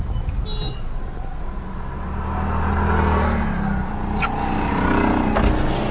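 Motor vehicle engine running on the road over a steady low rumble, its engine note strongest between about one and a half and three and a half seconds in.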